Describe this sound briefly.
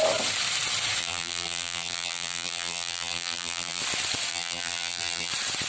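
Chicken pieces frying in hot oil in a nonstick pan: a steady sizzle.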